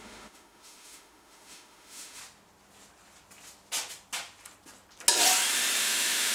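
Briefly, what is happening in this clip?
Belt grinder running with a forged iron piece pressed against the belt, throwing sparks.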